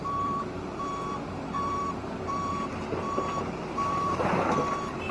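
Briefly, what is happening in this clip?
Caterpillar 320D excavator's diesel engine running under load.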